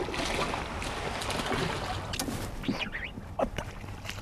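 Water splashing and sloshing, with a few sharp clicks.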